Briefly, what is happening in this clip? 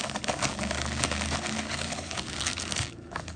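Plastic bubble mailer and plastic bags crinkling and rustling as they are handled and the contents are pulled out.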